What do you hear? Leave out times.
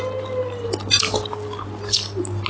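A person chewing, with sharp clicks and clinks of utensils and a plate.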